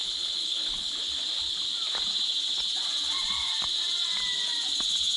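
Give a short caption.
Steady, high-pitched chorus of insects trilling without a break, with scattered soft footsteps through grass.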